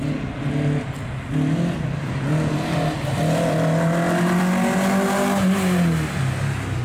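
A Toyota Starlet slalom car's four-cylinder engine revving hard through the cones, its pitch dipping and climbing between turns and then rising steadily as the car comes on. About five and a half seconds in, the pitch falls away sharply as the car passes close by.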